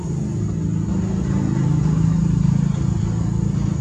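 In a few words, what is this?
vehicle engine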